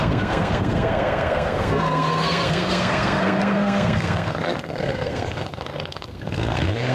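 Rally car engine at full throttle on a gravel stage, its note rising as it accelerates, dropping away around the middle, then climbing again near the end, over the hiss of gravel under the tyres.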